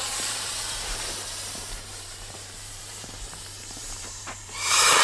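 A firework rocket's fuse sizzling for about five seconds after being lit. Near the end the rocket motor ignites with a loud rushing whoosh as it lifts off from the launch rack.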